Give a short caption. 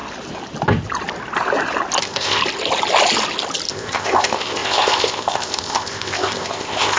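Partially submerged mud volcanoes venting gas, bubbling and sputtering irregularly through wet mud and shallow water, heard close up from a kayak.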